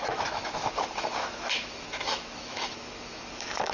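Cardboard VHS sleeve rustling and a plastic cassette being slid out of it, with scattered light clicks and scrapes. A burst of louder knocks and rustling comes near the end.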